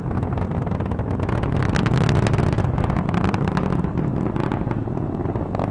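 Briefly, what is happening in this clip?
Atlas V rocket's RD-180 first-stage engine heard from the ground during ascent: a steady low rumble with dense crackling.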